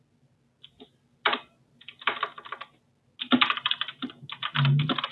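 Computer keyboard being typed on: a few separate key presses about half a second in, then quick bursts of typing that become dense and continuous from about three seconds in.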